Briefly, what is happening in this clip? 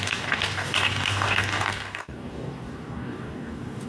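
Tennis rallies on a hard court: the ball struck by racquets and bouncing, in an irregular run of sharp hits.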